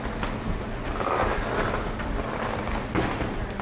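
People shuffling and stepping about on a wooden floor, with scattered small knocks and faint murmured voices. A single sharp knock comes about three seconds in, over a steady low hum.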